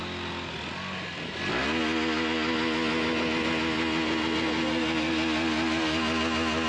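Hero Xtreme 160R's single-cylinder engine running low, then revved up a little under two seconds in and held at a steady higher speed, blowing water out of the silencer after a river crossing.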